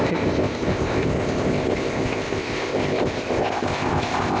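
Wind buffeting the microphone in uneven gusts, over the rush of ocean surf breaking on the shore.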